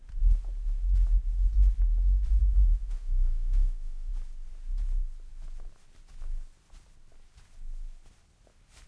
Footsteps on grass medium pace daytime outdoors
OWI, grass, outdoors, slow, place, lawn